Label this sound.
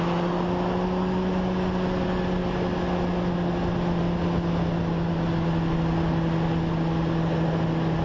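motorcycle engine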